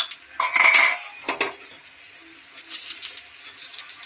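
A spoon scraping and clinking against the cups of an appe pan as the appe are turned over, loudest in a cluster of strokes in the first two seconds, then only light clicks.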